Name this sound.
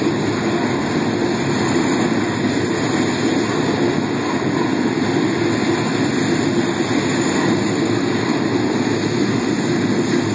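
freight train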